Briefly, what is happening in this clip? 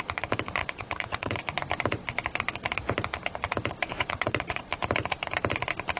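Fast typing on a Neo 70 mechanical keyboard with Krytox Wandering Earth keycaps and Akko Dracula linear switches, giving a deeper, mixed key sound.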